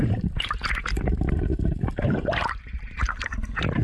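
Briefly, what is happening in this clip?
Underwater sound picked up through a camera housing: water sloshing and gurgling, with frequent irregular sharp clicks and knocks.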